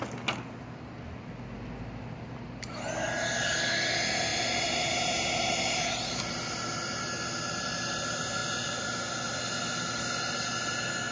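Electric heat gun switched on about two and a half seconds in and running steadily, a fan whir with a high whine and hiss, blowing hot air to shrink heat-shrink tubing over a freshly soldered wire joint. A couple of light handling clicks come before it.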